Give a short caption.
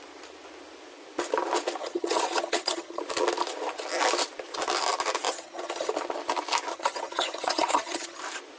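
A cardboard LEGO box being opened and its plastic bags of bricks crinkling and rattling as they are handled, with many small sharp clicks.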